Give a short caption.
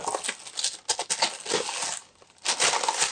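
Clear plastic bag crinkling in irregular bursts as a pair of wooden gymnastic rings is pulled out of it.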